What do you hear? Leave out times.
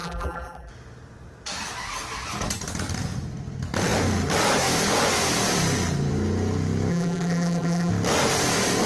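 Touring bagger motorcycle engine idling.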